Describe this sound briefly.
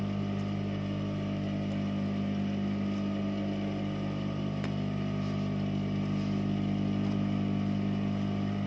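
Steady hum of an industrial sewing machine's motor left running while the machine is not stitching, with a couple of faint clicks as stitches are picked out with scissor tips.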